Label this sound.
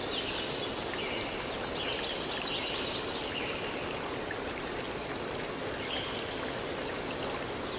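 stream and birds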